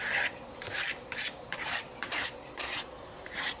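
A palette knife scraping and spreading acrylic paint across a painted paper journal page, in about ten short, irregular strokes.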